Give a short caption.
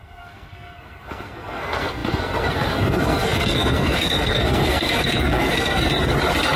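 Electric train running by on the rails.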